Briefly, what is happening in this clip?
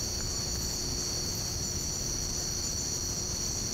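Steady high-pitched chorus of night insects, likely crickets, with an unbroken trill. A faint low steady hum sits beneath it.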